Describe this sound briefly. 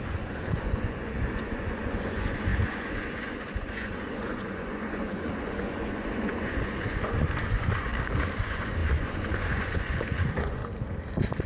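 Wind rushing over the microphone and tyre noise from a mountain bike rolling down a dirt trail, with frequent knocks and rattles as it goes over bumps.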